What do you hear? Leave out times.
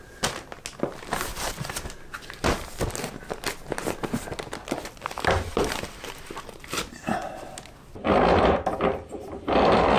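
Wood rubbing, scraping and knocking as a piece of soaked tree bark and plywood press boards are handled.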